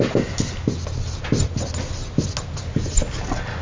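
Marker writing on a whiteboard: a run of short, irregular scratches and taps as the strokes of words are drawn.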